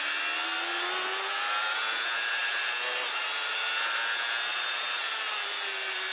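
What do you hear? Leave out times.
Onboard sound of a 600cc inline-four supersport race bike's engine.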